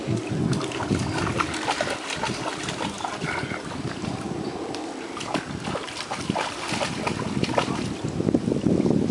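A dog wading through shallow pond water, its legs splashing and sloshing in quick irregular bursts, with wind buffeting the microphone.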